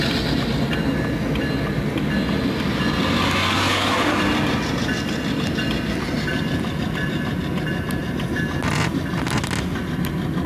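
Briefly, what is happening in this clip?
Steady low engine rumble heard inside a car cabin.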